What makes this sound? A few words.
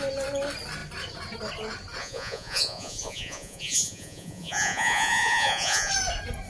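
rooster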